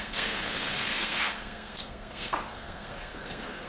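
Dental air-water syringe spraying to rinse the site: one strong hiss of a little over a second, then two short spurts.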